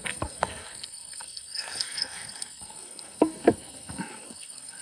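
Insects chirping steadily in a fast pulsing pattern, with a few faint clicks and two short, louder sounds about three and a half seconds in.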